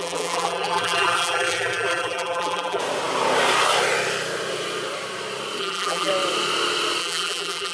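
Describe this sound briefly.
Outdoor background noise.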